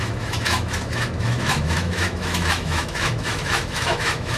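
Hand-squeeze generator lamp riding on a swinging pendulum, its small gear train and dynamo whirring with an even rasping rattle of about four to five strokes a second over a low hum.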